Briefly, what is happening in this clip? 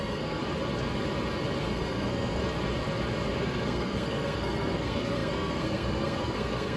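2007 Whirlpool washing machine refilling its tub with water for the next stage of the permanent press cycle, a steady rushing of water.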